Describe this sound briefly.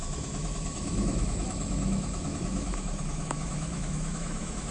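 Car engines idling and creeping along at low speed, a steady low rumble heard from inside a car's cabin.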